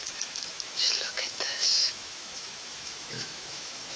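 Whispered speech in short hissy bursts for about two seconds, then near silence with one brief faint low sound a little after three seconds in.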